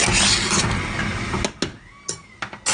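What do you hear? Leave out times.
Cooking tongs clinking and clattering against a metal soup pot as dumplings are stirred into the simmering soup: scattered single clicks.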